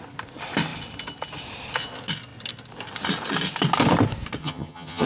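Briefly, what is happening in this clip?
Irregular metallic clicks and clatter of an AK-pattern rifle and its magazine being handled to clear a jam, with a cartridge fed back into the magazine over a wooden bench.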